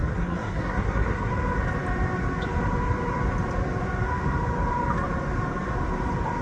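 Steady low rumble of a city at night, with a faint steady whine of a few pitches held level over it.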